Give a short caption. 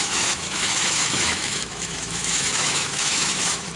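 Thin plastic sheet crinkling and rustling as wet meatball dough is squeezed and shaped inside it by hand, coming in spells with short quieter pauses.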